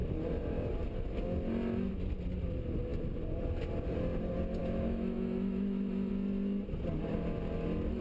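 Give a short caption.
Toyota Starlet's four-cylinder engine heard from inside the cabin during a competition run.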